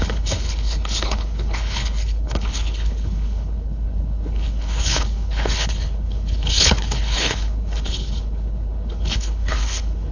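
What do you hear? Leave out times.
Hands handling paper tags and cards and clear plastic pockets: irregular paper rustling, sliding and crinkling, with a few sharper rustles.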